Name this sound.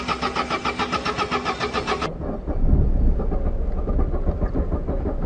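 car engine cranking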